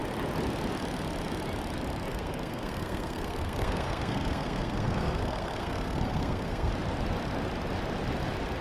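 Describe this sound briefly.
Ocean surf washing up a sandy beach, with wind buffeting the microphone in a steady low rumble.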